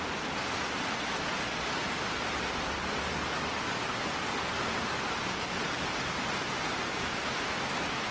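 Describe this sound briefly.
Steady rain hiss, an even wash of noise that does not let up.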